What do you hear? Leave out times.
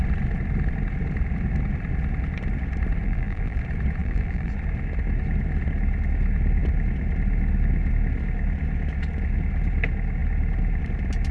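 Piper PA-28 Cherokee's piston engine and propeller droning steadily, heard from inside the cabin.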